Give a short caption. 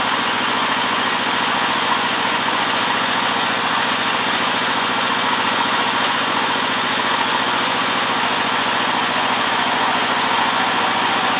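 Riding garden tractor's engine running steadily at a constant speed while its freshly rebuilt Hydro-Gear hydrostatic transmission is run to purge air from the oil.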